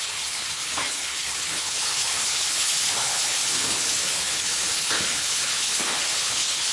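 Sauce sizzling steadily in a frying pan, with a few light knocks as a wooden spatula stirs it.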